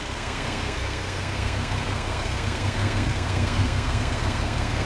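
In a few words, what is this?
car engine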